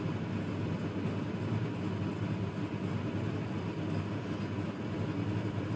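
Steady rushing noise from a kitchen range hood fan running, even and unbroken.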